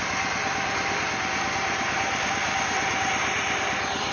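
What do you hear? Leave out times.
Engine-driven circular sawmill running steadily with a constant whine as coconut wood is sawn.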